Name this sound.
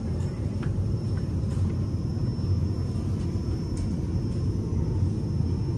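rumble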